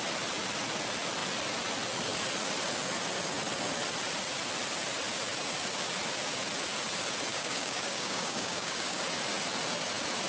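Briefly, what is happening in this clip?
Large water-cooled stone-cutting circular saw grinding into a hard river stone held against the blade by hand: a loud, steady hissing grind that holds unchanged throughout.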